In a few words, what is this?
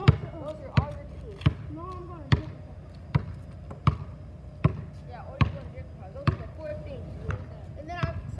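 basketball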